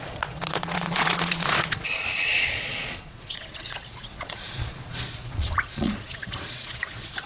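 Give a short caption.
Dry rice poured into a glass mug, the grains clicking against the glass.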